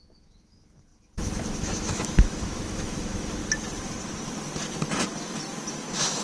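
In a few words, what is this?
insects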